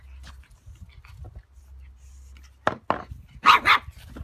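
Ten-week-old pug puppy play-barking: four short, sharp barks start about three seconds in, the last two loudest and in quick succession.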